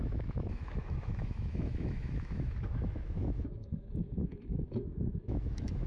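Wind rushing over the microphone while a mountain bike is ridden along a dirt trail, with a constant low rumble and irregular knocks and rattles from the bike going over rough ground.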